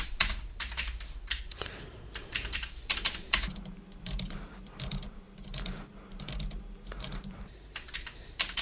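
Computer keyboard keys being pressed in irregular quick runs of clicks: Enter and Delete keystrokes as lines of code are broken up and edited.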